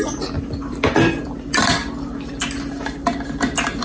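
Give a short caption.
Close-up eating sounds: chewing and small clicks of a metal fork against a plate.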